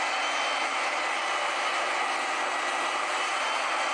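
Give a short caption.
Benchtop table saw running and ripping a long wooden board lengthwise along its edge: a loud, steady cutting noise with the motor's high whine running through it.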